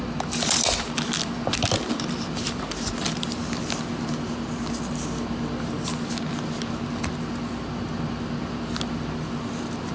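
Handling noise from a headphone ear cushion and plastic packaging: two short clusters of crinkling and clicking about a half and one and a half seconds in, then faint scattered ticks, over a steady low hum.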